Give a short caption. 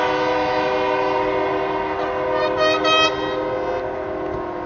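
A train-style multi-chime air horn.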